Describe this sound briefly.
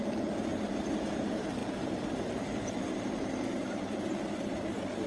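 Engine sounds from scale RC tanks, played by their sound modules, running steadily at idle.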